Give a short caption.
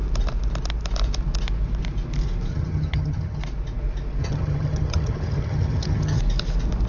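A car driving, heard from inside the cabin: a steady low rumble of engine and road noise, with frequent small clicks and rattles throughout.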